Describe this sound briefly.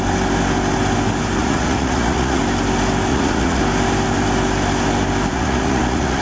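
Tractor-driven wheat thresher running steadily while threshing: the New Holland Fiat 640's diesel engine under load powering the thresher drum through belts, a constant mechanical drone.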